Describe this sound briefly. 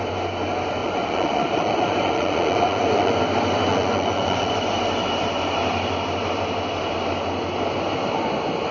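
EMD WDP4D diesel locomotive, with its two-stroke V16 engine, running slowly past as it pulls into the platform.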